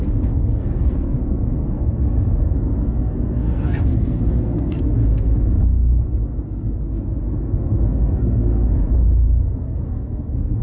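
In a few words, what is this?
car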